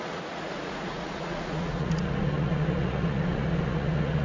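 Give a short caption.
Strong blizzard wind, a steady rushing noise.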